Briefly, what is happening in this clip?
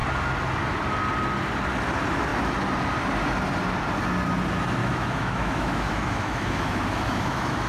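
City road traffic.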